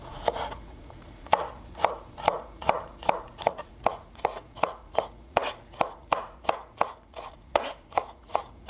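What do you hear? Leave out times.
Chef's knife mincing garlic on a wooden cutting board.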